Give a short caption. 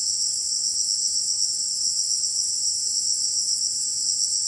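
Dense, steady high-pitched chorus of insects.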